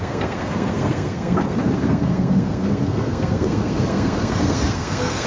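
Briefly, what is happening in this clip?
Steam-hauled passenger train rolling slowly past close by, its wheels clicking over rail joints and points.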